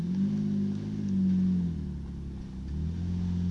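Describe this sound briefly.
Jeep's engine revving up and down in low gear as it crawls over a rough, rutted off-road climb, the pitch rising and falling with each push on the throttle.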